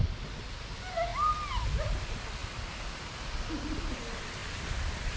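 Wind noise on a phone's microphone: a low, uneven rumble over a steady outdoor hiss. A couple of faint short calls sound through it, one between a half and one and a half seconds in and another about three and a half seconds in.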